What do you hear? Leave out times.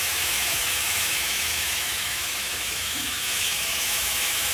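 Chopped tomatoes and onions frying in hot oil in a frying pan, a steady sizzle, while a wooden spatula stirs them.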